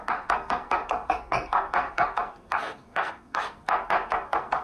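Kitchen knife rapidly mincing a garlic clove on a wooden cutting board: quick, sharp knocks of the blade on the board, about five a second, with a couple of short breaks.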